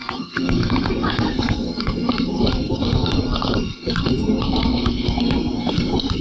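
Stylus tapping and scratching on a tablet as words are handwritten: faint, irregular clicks several times a second, with a short pause about four seconds in.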